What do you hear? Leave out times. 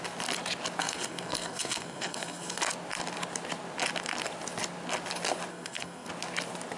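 Sleeved Pokémon trading cards being flipped through and handled.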